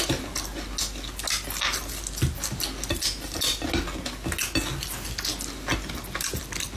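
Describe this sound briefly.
A person chewing and eating close to the microphone.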